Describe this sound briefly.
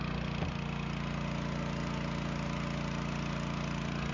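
A fishing boat's engine running steadily at a constant speed, with no change in pitch.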